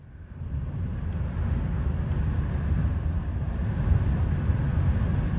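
Storm wind buffeting a phone's microphone: a loud, steady low rumble with a hiss above it, building up about half a second in.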